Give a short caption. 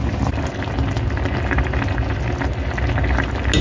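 Kimchi jjigae bubbling in a pot, a steady simmering hiss.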